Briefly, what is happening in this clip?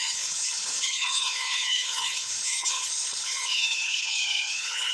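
Compact trim router running while its bit cuts into a wooden slab, a steady high whine whose pitch wavers as the bit bites.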